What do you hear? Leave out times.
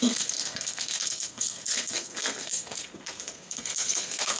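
A foil Pokémon trading-card booster pack (BREAKpoint) being torn open by hand: irregular crinkling and ripping of the foil wrapper.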